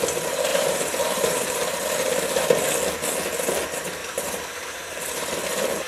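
Electric hand mixer running steadily, its beaters creaming softened butter, brown sugar and egg in a bowl. The motor drops away about five and a half seconds in.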